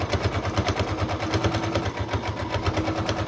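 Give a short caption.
Electric household sewing machine running fast, sewing a long basting stitch along a fabric edge with rapid, even needle strokes.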